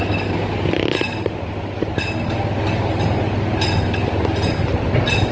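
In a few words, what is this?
machinery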